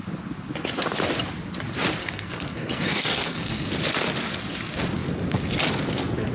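Campfire of dry kindling and firewood crackling, with sharp pops about once a second over a steady hiss that starts about half a second in.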